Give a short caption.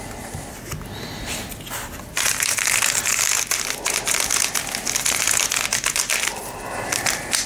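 A Moyu YS3 M 3x3 speed cube being turned fast by hand. A few scattered plastic clicks come first.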